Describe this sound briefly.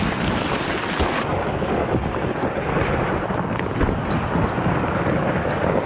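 Steady hiss of freezing rain and wind buffeting the microphone, with knocks and crunches of footsteps on icy snow.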